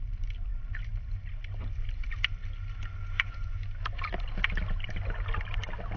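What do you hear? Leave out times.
Underwater sound picked up by a snorkeller's camera: a steady low rumble of water against the camera housing with scattered crackling clicks. A few louder sloshes and knocks come through a few times.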